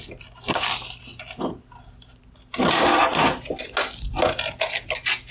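A run of plastic clicks, knocks and scrapes as wire harness connectors are worked loose and unplugged from the bottom LED board of a GMC Sierra LED headlight. The clicks come thickest in the second half.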